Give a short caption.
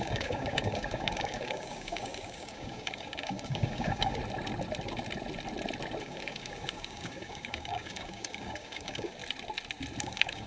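Muffled underwater water noise, sloshing and rushing as heard from a camera submerged in the sea.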